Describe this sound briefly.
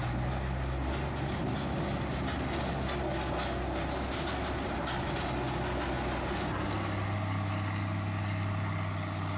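Caterpillar 816 padfoot soil compactor's diesel engine running steadily.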